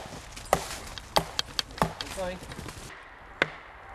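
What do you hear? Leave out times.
Wooden mallet striking wooden wedges driven along a log, splitting it into planks by hand.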